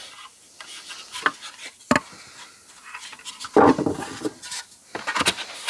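Polystyrene hive panels being handled and fitted together on a plastic pallet: a few soft knocks and rubbing sounds, the loudest about four seconds in.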